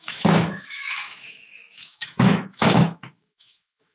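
Dough being kneaded by hand in a ceramic bowl, the fist pressing and punching it to work the air out: several dull thumps with soft squishes, the heaviest about half a second and about two and a half seconds in.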